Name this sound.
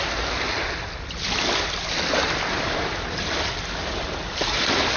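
waves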